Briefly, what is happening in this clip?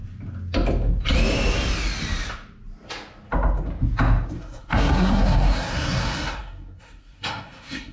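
Cordless drill driving screws into a softwood timber frame.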